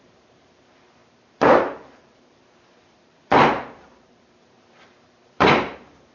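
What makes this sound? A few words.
clay slab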